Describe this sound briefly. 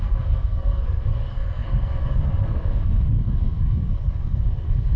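Wind buffeting the microphone of a camera on a moving bicycle.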